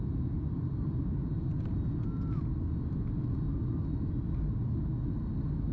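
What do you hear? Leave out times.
Steady low rumble of a Boeing 737 MAX 8 in flight, heard inside the passenger cabin: airflow and its CFM LEAP-1B engines.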